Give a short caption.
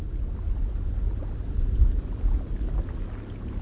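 Low rumbling wind that swells and eases, with faint scattered ticks above it.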